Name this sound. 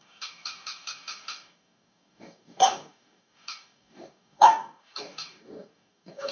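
dog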